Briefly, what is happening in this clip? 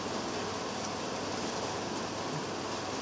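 Steady rumbling noise of a metro train in motion, with a couple of faint ticks.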